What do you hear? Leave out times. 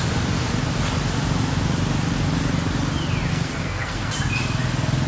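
Outdoor ambience: a steady low hum, with a few short, high chirps now and then.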